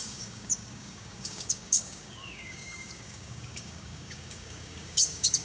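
Short, high chirps in a few quick clusters, with one whistled call that slides down and then holds about two and a half seconds in, over a low steady rumble.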